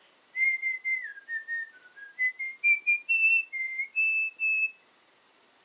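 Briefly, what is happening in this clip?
A woman whistling a short tune through pursed lips.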